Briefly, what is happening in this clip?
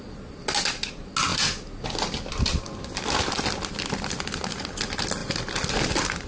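Hard plastic Plarail toy track pieces clicking and knocking as they are handled, with a clear plastic bag crinkling.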